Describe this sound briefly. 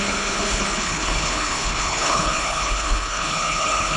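A 125cc Junior Max two-stroke kart engine at racing speed, its high buzzing pitch climbing on the straights and dropping sharply as the driver lifts and brakes for corners, several times over, with wind noise on the microphone.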